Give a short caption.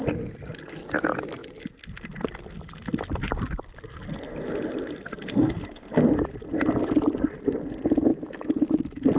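Water gurgling and rumbling around a submerged camera, heard muffled underwater, in irregular swells.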